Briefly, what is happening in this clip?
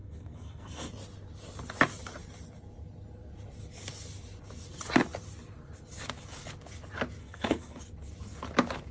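A cardboard product box and its paper packaging being handled and opened: scattered taps, scrapes and rustles, with tearing of cardboard and paper.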